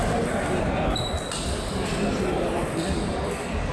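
Table tennis balls knocking on tables and bats in a busy, echoing sports hall, under a steady murmur of voices.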